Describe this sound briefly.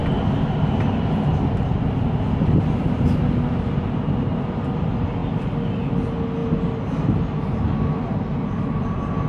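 MRT train running through a tunnel, heard from inside the leading car: a steady low rumble of the train in motion.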